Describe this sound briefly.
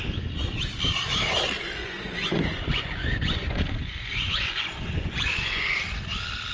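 Brushless electric motor and four-wheel-drive drivetrain of a small RC drift car whining, rising and falling again and again with the throttle as the car slides around on wet concrete. Wind rumbles on the microphone throughout.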